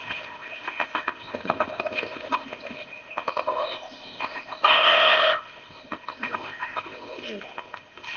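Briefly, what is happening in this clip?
Domestic chickens (hens and a rooster) clucking on and off.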